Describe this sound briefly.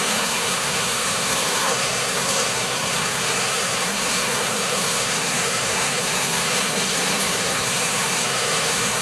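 An engine running steadily.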